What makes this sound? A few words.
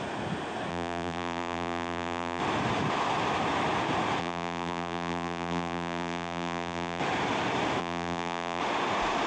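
ocean surf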